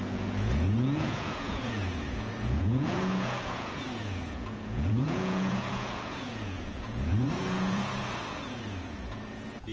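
Stock exhaust of a 2017 Nissan GT-R R35's 3.8-litre twin-turbo V6, with its factory catalytic converters, resonator and rear muffler, idling and revved four times. Each rev rises quickly in pitch and falls back to idle, about every two seconds.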